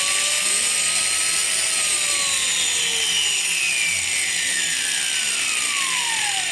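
Small angle grinder test-run no-load after maintenance (brushes refitted, gears greased). The motor's whine climbs to full speed within about half a second, holds briefly, then falls steadily in pitch as the disc coasts down after switch-off. It runs normally.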